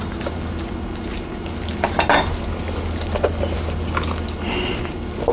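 Hands working a raw goose carcass on a wooden cutting board while prying at a stiff joint: quiet handling noise with a few sharp clicks, the loudest about two seconds in. A steady low hum runs underneath.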